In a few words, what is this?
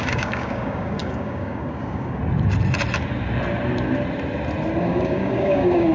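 plastic fork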